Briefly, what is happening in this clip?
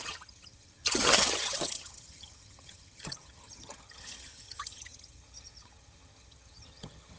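Water splashing as a hooked fish thrashes at the surface while being played on a spinning rod.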